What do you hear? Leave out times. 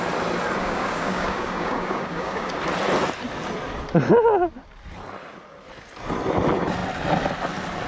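Wind rushing over the camera microphone and knobby tyres on sandy dirt as electric dirt bikes ride along.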